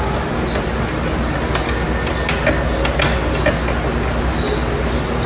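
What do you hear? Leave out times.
Scattered light metal clicks and taps from hand tools and small parts being handled during work under a car, over a steady low hum.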